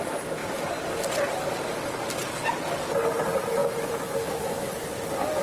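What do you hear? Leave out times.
Narrow-gauge sugar-mill steam locomotive running past, a steady mechanical rumble and rattle with a few sharp clanks.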